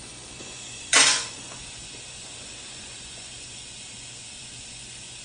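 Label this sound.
welding arc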